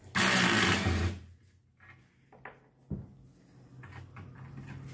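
Cordless drill whirring in one burst of about a second, backing a bolt out of the lid of a cast iron coffin. A single sharp click follows about three seconds in.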